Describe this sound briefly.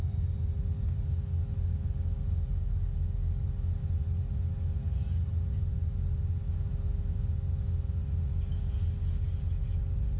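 Ferry's diesel engines running with a steady low rumble and a constant hum, heard from the deck while the ship comes alongside the wharf.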